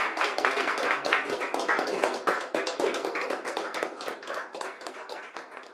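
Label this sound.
applause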